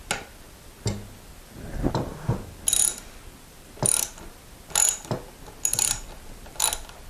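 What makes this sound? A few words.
ratchet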